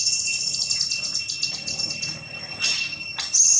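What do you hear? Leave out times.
Birds chirping in short, repeated high calls over steady, high-pitched insect tones that hold throughout.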